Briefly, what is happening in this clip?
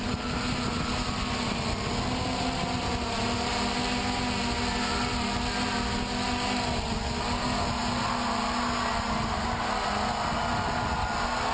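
Hexacopter drone's electric motors and propellers buzzing steadily, heard from the camera on board, the hum wavering a little in pitch.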